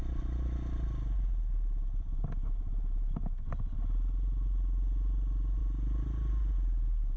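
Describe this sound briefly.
Apollo DB36 dirt bike's engine running on a ride, the revs rising and easing off several times, over a heavy low rumble.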